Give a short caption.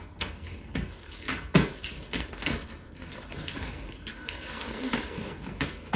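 Two people eating rice and fish curry by hand from steel platters: wet squelching and smacking of fingers working the rice and of chewing, with irregular clicks and knocks.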